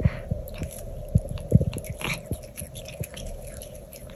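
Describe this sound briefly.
A cat chewing a shiny foil ribbon: faint, irregular little clicks and crinkles of its teeth on the ribbon.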